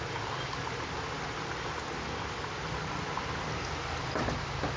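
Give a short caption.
A thin stream of hot water poured steadily from a gooseneck kettle onto coffee grounds in a paper-lined pour-over dripper: the main pour of the brew, over a low steady rumble.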